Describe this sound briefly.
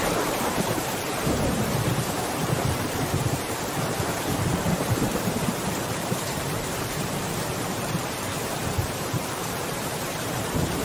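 Steady heavy rain falling on a wet surface.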